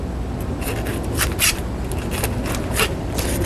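Seven-inch dual-edge fillet knife cutting a snapper fillet away from the backbone and rib cage: several short, crisp scrapes and clicks as the blade passes over the bones.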